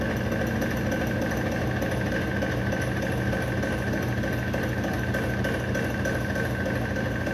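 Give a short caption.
Antique hot-air engine lamp fan running steadily, its heat-driven engine and spinning blade giving a constant mechanical hum with a fast, even beat.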